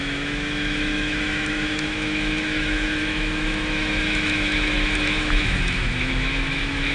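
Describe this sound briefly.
Arctic Cat snowmobile engine running at trail speed, heard from the rider's seat, with wind rushing over the microphone.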